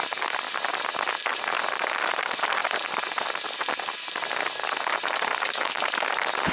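Paper rustling and crackling as cut strips of dark transfer paper are handled, with a sharp snip of scissors about five seconds in.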